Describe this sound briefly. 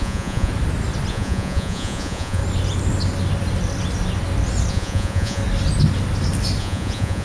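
Short bird calls and chirps scattered throughout, over a steady low rumble.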